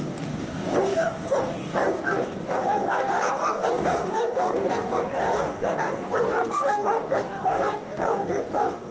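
Police German shepherds barking and yelping, starting about half a second in, with the barks coming rapidly and overlapping.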